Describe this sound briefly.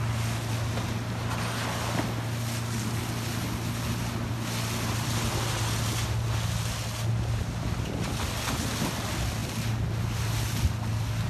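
A boat's engine running with a steady low hum, under water rushing and splashing along the hull and wind buffeting the microphone.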